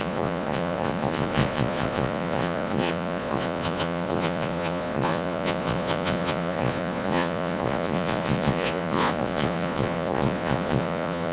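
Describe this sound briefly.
Chef's knife chopping red chili pepper on a wooden cutting board.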